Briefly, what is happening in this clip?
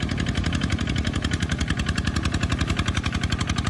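Single-cylinder diesel engine of a two-wheel walking tractor chugging rapidly and steadily under load as it hauls a loaded rice cart through deep mud.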